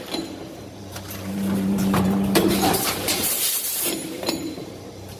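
Vertical form-fill-seal packing machine running through its bagging cycle: a low hum that comes and goes, metallic clicks and clatter from the jaws and linkages, and short sharp hisses of air, repeating about every four seconds.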